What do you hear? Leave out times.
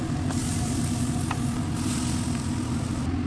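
Commercial kitchen noise: a low machine hum with scattered clicks and scrapes as a metal spatula lifts toasted burger buns off a flat-top griddle.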